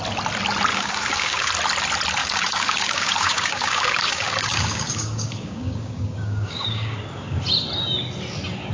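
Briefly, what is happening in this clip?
Small birds chirping and singing.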